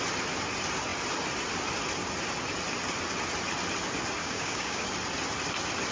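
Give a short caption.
Heavy rain falling steadily, a dense even hiss of water pouring and splashing onto wet concrete and puddles.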